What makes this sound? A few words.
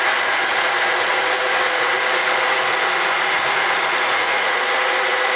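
milling machine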